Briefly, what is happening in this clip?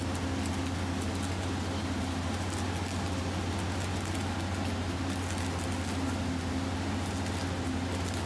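Mobile flash butt rail welder flashing a rail joint: a loud, steady low hum with irregular crackling from the sparking joint.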